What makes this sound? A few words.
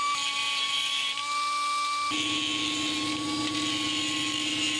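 chop saw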